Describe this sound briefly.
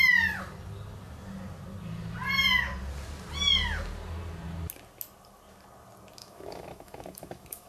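A 15-day-old calico kitten mewing.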